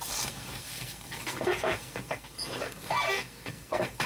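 An office chair creaking as a person grips it and sits down: a few short, faint squeaks with light rustling and knocks.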